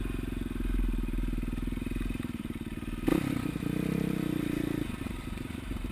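KTM LC4 400 single-cylinder four-stroke engine running steadily at low revs, then opened up about three seconds in as the bike moves off on dirt, its pitch rising and falling.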